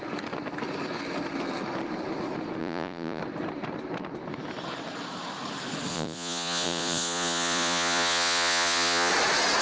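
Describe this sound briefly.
Jet engine of a Northrop Grumman X-47B unmanned aircraft on its carrier landing.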